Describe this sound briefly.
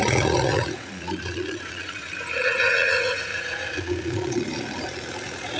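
JCB backhoe loader's diesel engine running, its low hum swelling and easing as the machine works.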